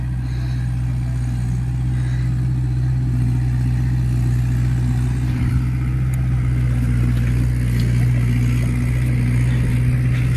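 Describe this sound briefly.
Tractor diesel engine running steadily at a constant pitch.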